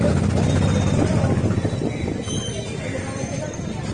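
A crowd of people talking over one another in a busy street market, with street noise behind them, louder in the first two seconds.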